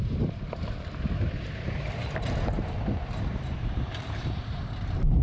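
A pickup truck drives past on a dirt road, its tyres and engine heard through gusty wind buffeting the microphone. About five seconds in, the sound switches abruptly to the louder, steady low drone of the truck heard from inside its cab.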